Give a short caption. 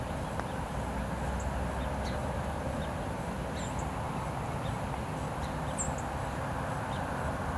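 Outdoor ambience: a steady low rumble and hiss.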